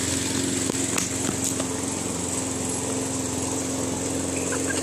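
A small engine drones steadily. About a second in, three sharp knocks come in quick succession, roughly a third of a second apart.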